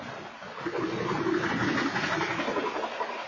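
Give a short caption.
Freight train cars rolling past on the track.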